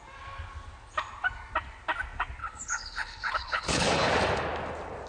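Wild turkey gobbler gobbling in rattling bursts. About three and a half seconds in, a single loud shotgun shot cracks and echoes away over more than a second.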